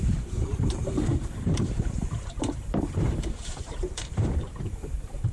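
Small open boat rocking on choppy water: waves slapping the hull in irregular low thuds, with wind on the microphone and a few sharp knocks.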